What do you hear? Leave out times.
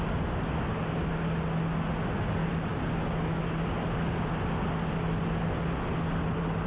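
Single-engine propeller aircraft in flight: a steady drone with a constant low hum under heavy rushing air noise.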